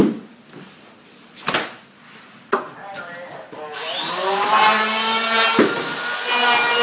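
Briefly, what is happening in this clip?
Knocks of wooden boards being handled.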